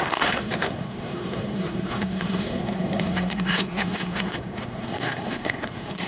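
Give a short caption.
Hands handling stationery packaging and opening a cardboard box of Doms wax crayons: rustling and crinkling with scattered light taps and clicks.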